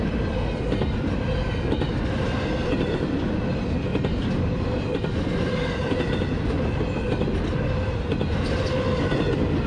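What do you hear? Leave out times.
Freight train's double-stack well cars rolling past at close range: a steady loud rumble of steel wheels on rail, with a repeated clatter over the rail joints and a steady ringing hum.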